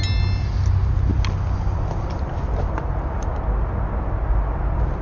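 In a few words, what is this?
zipper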